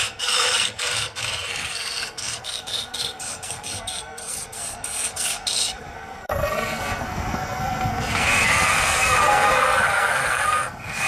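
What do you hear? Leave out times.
Gouge cutting cedar spinning on a wood lathe.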